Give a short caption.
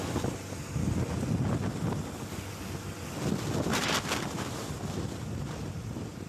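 Wind buffeting a phone microphone on a moving motorcycle, an uneven low rumble of rushing air with road noise beneath.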